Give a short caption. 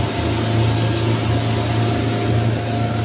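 Mercury outboard motor pushing a rigid inflatable boat at speed.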